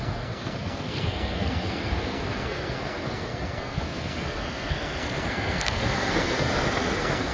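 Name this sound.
ocean waves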